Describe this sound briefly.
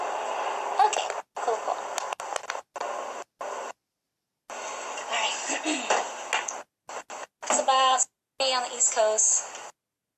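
Thin, noisy phone-livestream audio that keeps cutting out to dead silence.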